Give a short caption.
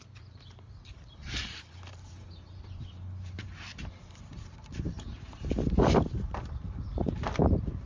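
Irregular thumps and rubbing noises close to the microphone as a hand handles a heavy cocobolo wood slab.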